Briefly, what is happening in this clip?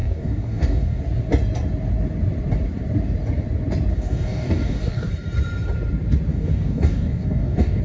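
Passenger train coach rolling along a station platform, heard from an open coach window: a steady low rumble with irregular sharp wheel clicks over the rail joints.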